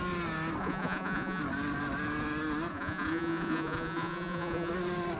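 Dirt bike engine running at a steady high note while riding, heard up close from the bike itself. The pitch rises briefly at the start, wavers about halfway, and drops near the end as the revs come down.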